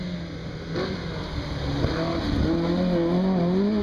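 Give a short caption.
Rally car engines revving hard and dropping back again and again through gear changes on a gravel stage, with a steady hiss of gravel under the tyres.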